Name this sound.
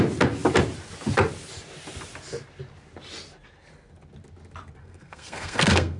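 thud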